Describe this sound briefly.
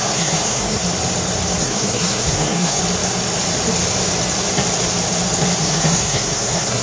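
Kitchen tap running steadily into a stainless steel sink as greens are rinsed, with a low steady hum underneath.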